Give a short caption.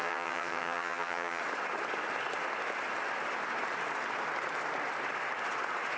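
Audience applauding steadily for an award recipient arriving at the podium.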